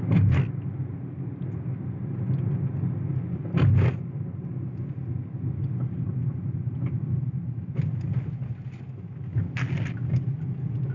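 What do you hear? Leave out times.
A car driving, its engine and tyre noise a steady low rumble, with a few short knocks.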